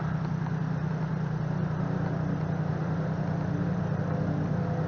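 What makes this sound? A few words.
truck engine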